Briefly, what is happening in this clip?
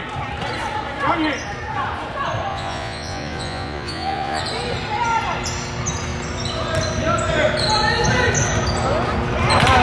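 Basketballs bouncing on a hardwood court, with a mix of players' and spectators' voices echoing in a large gym.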